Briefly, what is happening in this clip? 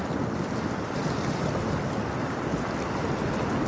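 Wind buffeting the microphone over choppy river water lapping.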